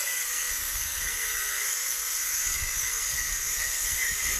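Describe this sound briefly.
Power tool with an abrasive cut-off wheel cutting through steel square stock.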